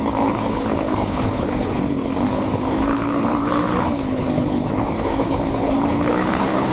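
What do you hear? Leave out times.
Yamaha Raptor 700 sport quad's single-cylinder four-stroke engine running hard on a dirt trail. Its revs climb and drop again and again as the throttle is worked.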